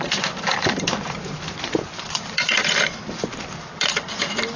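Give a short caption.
Irregular clunks, knocks and scraping of the heavy steel parts of a home-built 2x72 belt grinder being handled and fitted back together on a wooden workbench.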